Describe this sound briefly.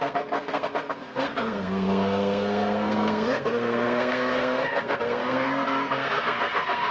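A Toyota Land Cruiser's engine held at high revs as it drifts.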